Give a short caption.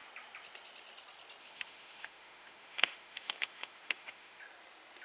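Songbirds singing in the evening.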